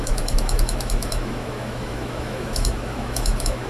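Rapid clicking of computer input controls stepping a software tilt-adjustment value, about ten clicks a second, in two runs: one at the start lasting over a second, and a shorter one near the end.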